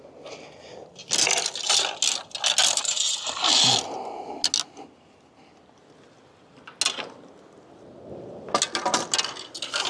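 Fishing rods and reels being handled: irregular clicks, clacks and scrapes in several clusters, with short pauses between.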